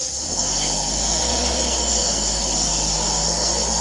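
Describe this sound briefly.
Steady, high-pitched drone of forest insects.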